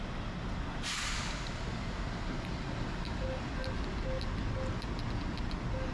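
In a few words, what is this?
traffic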